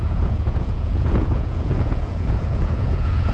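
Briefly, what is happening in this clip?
Motorcycle engine running at riding speed, with wind and road noise.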